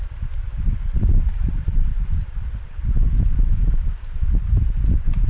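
Typing on a computer keyboard with mouse clicks, the keystrokes coming through as dull, uneven thumps over a steady low rumble.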